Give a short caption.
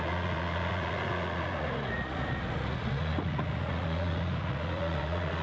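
Liebherr L566 wheel loader's diesel engine running as the loader drives and turns.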